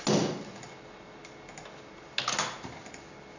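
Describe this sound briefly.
F-II 3x3 speedcube being turned very fast by hand.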